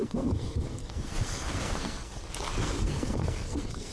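Close handling noise in an inflatable boat: irregular soft knocks and bumps with rustling of clothing and a landing net against the rubber tube.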